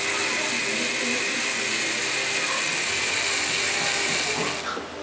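Plastic gears of a LEGO Technic truck model's gearbox and drivetrain turning, a steady whirring, ratcheting clatter that stops about four and a half seconds in, followed by a couple of light clicks.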